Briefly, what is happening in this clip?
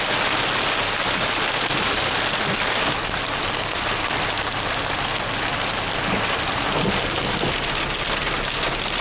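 Rain mixed with small hail hitting a car's roof and windshield, heard from inside the car: a steady hiss full of separate sharp ticks.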